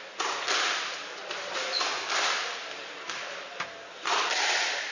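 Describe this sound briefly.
Squash rally.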